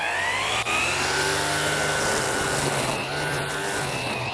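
Hyoja cordless battery string trimmer spinning up, its whine rising in pitch over the first second, then running steadily at full speed as its nylon line cuts grass.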